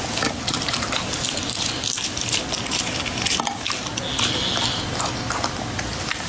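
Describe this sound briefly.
A dog chewing raw meat close to the microphone: wet smacking and many sharp, irregular clicks of its jaws and teeth.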